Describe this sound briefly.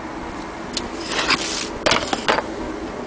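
Scattered clicks, taps and scrapes of a screwdriver and small metal parts as the crank handle is unscrewed from the cast-iron handwheel of a Willcox & Gibbs hand-crank sewing machine.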